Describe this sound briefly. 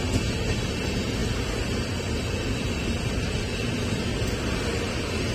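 Humsafar Express passenger coaches running past close by: a steady rumble of wheels on the rails with a hiss over it.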